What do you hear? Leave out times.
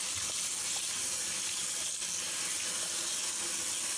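Tap water running into a sink and splashing over plastic artificial plants as they are rinsed by hand.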